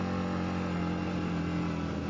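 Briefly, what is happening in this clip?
Yamaha MT-15's single-cylinder engine running at steady low revs as the motorcycle rides slowly, picking up a little speed.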